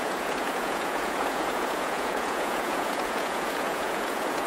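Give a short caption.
Steady rain falling, an even hiss of many small drops.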